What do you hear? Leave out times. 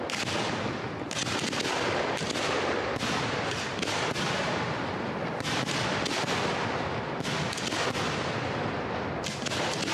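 Display-grade (1.3G) aerial firework shells bursting in quick succession.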